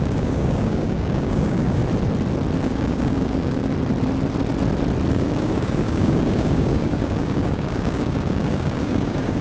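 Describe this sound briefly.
Onboard sound of an E-flite PT-17 Stearman radio-control model's electric motor and propeller in flight: a steady hum with wind rushing over the airframe.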